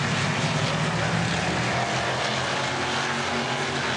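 A field of rookie stock cars racing together, many engines blending into one loud, steady drone.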